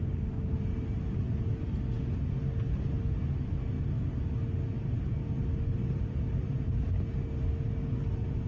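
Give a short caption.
Cabin of an Airbus A350-900 on the ground before takeoff: a steady low rumble with a faint hum from its Rolls-Royce Trent XWB engines.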